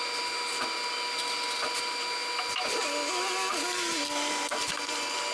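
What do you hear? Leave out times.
A steady electrical whine made of several high tones over a faint hiss, with scattered faint clicks. It starts and stops abruptly.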